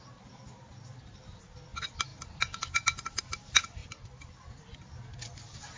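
Coconut fronds being stripped by hand for broom midribs: a quick, irregular run of about a dozen sharp clicks and snaps in the middle, over a low steady rumble.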